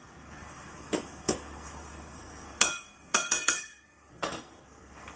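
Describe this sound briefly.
A spoon stirring a stew in a steel pot, giving irregular knocks, scrapes and clinks against the pot's sides.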